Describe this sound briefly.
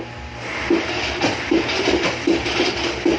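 Spin mop handle being twisted and worked by hand.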